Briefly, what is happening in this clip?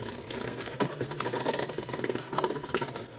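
Two Beyblade Burst spinning tops whirring and clashing against each other and the plastic stadium floor and walls, a dense, irregular rattle of rapid clicks.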